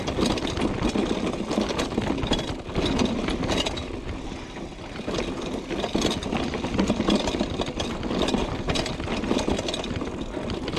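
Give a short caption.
Mountain bike rattling down a rocky downhill trail: a constant clatter of sharp knocks as the bike hits stones, over a steady rush of tyre noise, rising and falling in loudness with the terrain.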